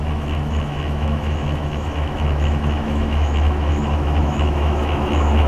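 Steady low drone of a moving gondola cabin running along its cable, heard from inside the cabin, with a faint high chirp repeating about twice a second.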